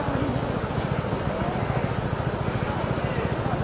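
Roadside forest ambience: short rapid trains of high chirps repeating every second or so, a few quick rising whistles and small lower chirps, over a steady low rumble.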